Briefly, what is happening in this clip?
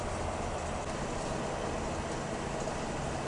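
A GSRTC sleeper coach bus on the move: steady engine drone with road and rattle noise.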